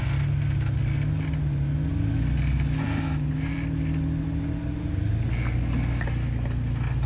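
Jeep engine running at low speed as the vehicle crawls over rocks, its pitch shifting a little, with a few faint clicks.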